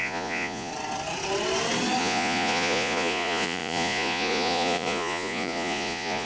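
JCB 3DX backhoe loader's four-cylinder diesel engine revving under load as the loader arm raises a full bucket of soil, its pitch rising and falling slowly. A reversing beeper sounds briefly at the start and stops.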